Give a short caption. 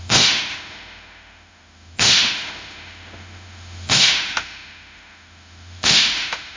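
AR-15 firing 5.56 mm FMJ rounds through a YHM Phantom 7.62 Ti titanium suppressor. About twenty suppressed shots, each a sharp crack with a short ringing tail.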